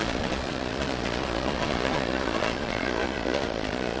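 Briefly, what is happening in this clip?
Freight train cars rolling steadily past: a continuous rumble of steel wheels on rail with scattered clicking.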